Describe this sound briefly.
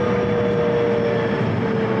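Hitachi VVVF inverter and traction motors of a JR West 223 series 1000 electric train, heard from inside the motor car over the steady rumble of running on the rails.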